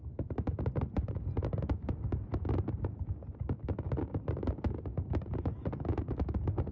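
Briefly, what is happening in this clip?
Aerial fireworks display.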